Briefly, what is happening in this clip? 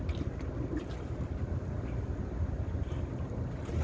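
Steady low rumble of a boat engine, with wind buffeting the microphone and water lapping.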